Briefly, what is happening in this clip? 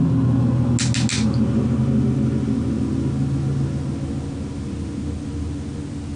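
A low steady hum that slowly fades.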